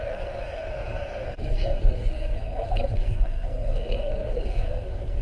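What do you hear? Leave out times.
Muffled underwater noise through a GoPro's waterproof housing.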